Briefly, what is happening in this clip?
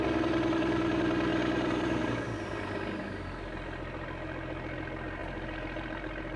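Boat engine running hard at high throttle.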